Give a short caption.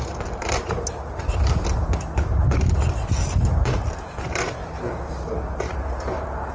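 Gloved punches landing on a freestanding reflex punching bag: irregular lighter hits.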